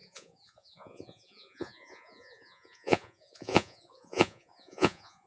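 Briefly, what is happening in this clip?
Kitchen knife chopping a red onion on a plastic cutting board.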